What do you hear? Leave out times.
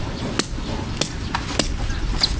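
Small hatchet chopping at a wooden stick.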